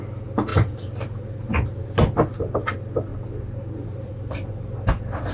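Handling noise: a scattered series of light knocks, clicks and rubs as a floor hand pump's hose is picked up and brought to an inflatable vinyl toy. The sharpest knock comes about two seconds in.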